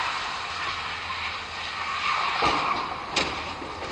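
Highway traffic noise on a wet, icy bridge deck: a steady hiss, broken by two sharp knocks about two and a half and three and a half seconds in.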